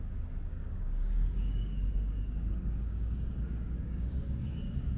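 Outdoor street ambience: a steady low rumble of road traffic, with a couple of faint, short high chirps above it.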